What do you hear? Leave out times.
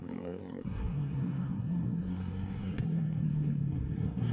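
An off-road race motorcycle passes close at speed with dirt scraping and spraying.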